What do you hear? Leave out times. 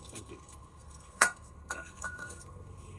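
A rag rubbing and wiping over a greasy steel wheel spindle, in short scratchy strokes.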